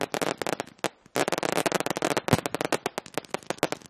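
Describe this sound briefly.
Fireworks display firing: aerial shells and ground-launched comets go off in a dense, rapid run of overlapping bangs, with a few brief lulls.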